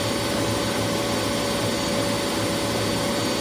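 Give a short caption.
Whirlpool AWS 71200 front-loading washing machine in its 1200 rpm final spin: a steady motor whine and drum hum.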